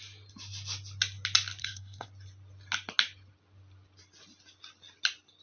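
A cat's paws and claws tapping and scratching at a tablet screen and scrabbling on bedding: irregular sharp clicks and scratchy rustles, thickest in the first half.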